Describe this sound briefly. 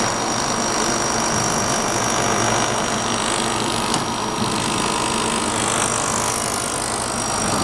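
Steady mechanical hum with a thin high whine over it: a laser welding machine and its cooling unit running.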